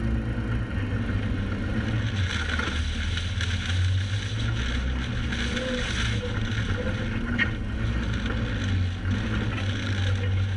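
Joyner 1100 Sandviper sand rail's engine running under throttle while driving over sand dunes, a loud low drone that swells and eases as the throttle changes.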